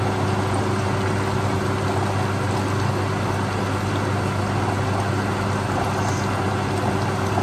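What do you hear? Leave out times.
BEKO WMB81341LS washing machine running, a steady hum with water moving and gurgling inside it.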